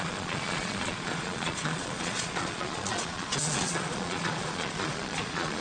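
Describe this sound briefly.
CNC automatic rebar stirrup bending machine running. Wire is fed through the straightening rollers and bent into stirrups by the rotating bending head.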